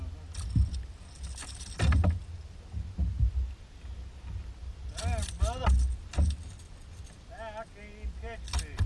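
Wind buffeting the microphone as a low rumble, with scattered thumps and light rattling as a freshly caught bass and its lure are handled on a fibreglass boat deck.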